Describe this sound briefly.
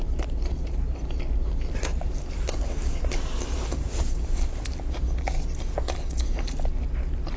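A man biting into and chewing an Angus bacon cheeseburger with lettuce and tomato: irregular short clicks of chewing all through, over a steady low hum.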